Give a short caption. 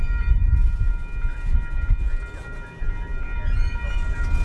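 Freight train of double-stack intermodal well cars rolling past close by: a loud, uneven low rumble and clatter of steel wheels on rail. Steady high-pitched ringing tones sit over it.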